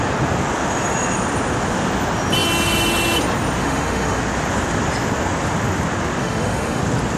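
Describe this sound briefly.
Busy city street traffic: a dense, steady wash of engine and tyre noise.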